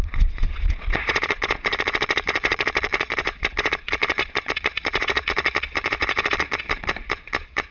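Paintball marker firing in a fast, steady stream of many shots a second, starting about a second in and thinning out near the end.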